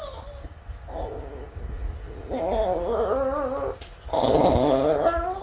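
Small white dog making wavering whining howls, a woo-woo sound, while its ears are being cleaned with a cotton swab: a short call, then two long drawn-out ones from about the middle on.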